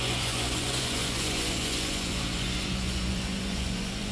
Звуки птиц, велосипедист, атмосферные звуки
Запись ZoomH2n
Kostiantynivka, Donetska oblast, Ukraine